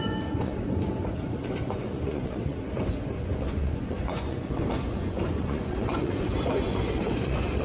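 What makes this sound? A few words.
diesel locomotive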